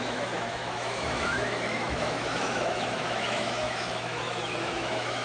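Electric RC monster trucks (Redcat Volcano EPX Pro) racing on a dirt track: their brushless motors whine, rising and falling in pitch with the throttle, over a steady wash of tyre and track noise.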